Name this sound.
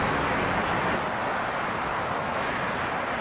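siren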